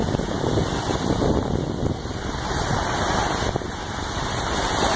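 Small surf breaking and washing up a sandy beach, with wind buffeting the microphone. The wash swells louder near the end.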